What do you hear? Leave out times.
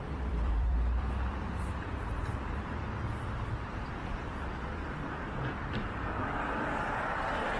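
City street traffic, with cars swelling past several times.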